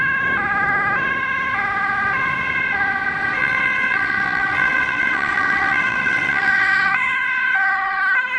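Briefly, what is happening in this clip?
Road traffic noise.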